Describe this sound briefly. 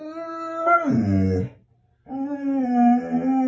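Pit bull-type dog moaning and whining in drawn-out calls that sound like a cow.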